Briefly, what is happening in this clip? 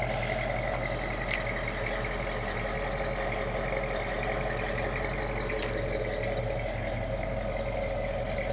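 1966 Ford Mustang's 289 V8 idling steadily.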